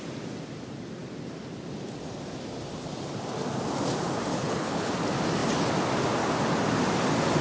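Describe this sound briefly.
Ocean surf with wind.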